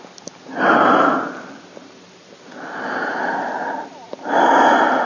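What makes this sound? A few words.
breathing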